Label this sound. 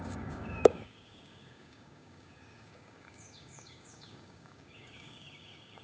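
birds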